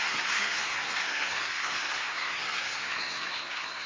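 Concert audience applauding, the clapping slowly fading away.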